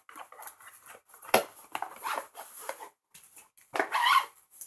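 Items and their packaging being handled on a table: irregular rustling and light knocks, with a sharp click about one and a half seconds in and a louder rustle near the end.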